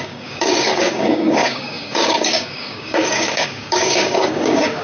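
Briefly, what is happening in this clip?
A metal spoon scraping and clinking inside an opened tin can as canned fruit cocktail is scooped out into a glass bowl. It comes in repeated short strokes.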